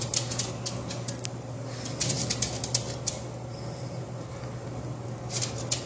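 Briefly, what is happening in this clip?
Small dog's toenails clicking and tapping on a tile floor in quick, irregular bursts as it shuffles around, over a steady low hum.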